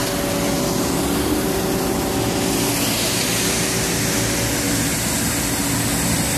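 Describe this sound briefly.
Steady street traffic noise from passing vehicles.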